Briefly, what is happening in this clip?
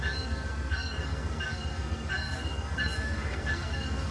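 Amtrak P42DC diesel locomotive's bell ringing steadily as the train pulls into the platform.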